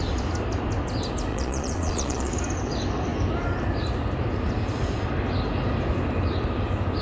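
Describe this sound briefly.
Outdoor background.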